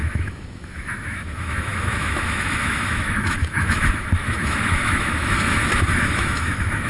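Snowboard sliding through deep fresh powder: a steady hiss of snow under the board that grows louder about one and a half seconds in, with a few low thumps from bumps along the way.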